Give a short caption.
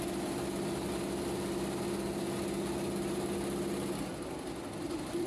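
Richpeace high-speed multi-head mixed chenille embroidery machine sewing.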